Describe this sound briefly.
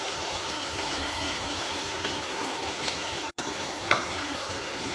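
Vegetables simmering and sizzling in a thin sauce in a nonstick wok, stirred with a plastic spatula that knocks against the pan a few times, over a steady mechanical hum.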